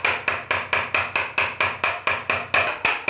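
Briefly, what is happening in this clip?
Wooden mallet striking a carving gouge into juniper wood to rough out the carving deeper.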